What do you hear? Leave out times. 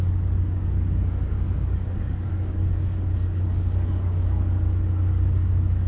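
A steady low hum, unchanging, with a fainter steady tone above it.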